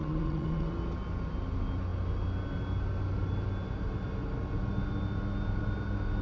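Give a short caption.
Piper Meridian M500's Pratt & Whitney PT6A turboprop being dry-motored by its starter, with fuel and ignition off, to flush heat out of the hot engine.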